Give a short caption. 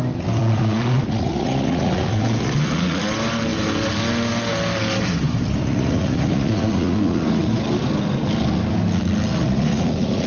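Several demolition-derby compact cars' engines revving up and down, their pitches rising and falling again and again over one another, loud throughout.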